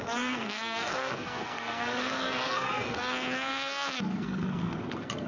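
Lada rally car's engine accelerating hard away from the camera, its pitch rising and dropping as it shifts up through the gears. The engine note changes abruptly about four seconds in.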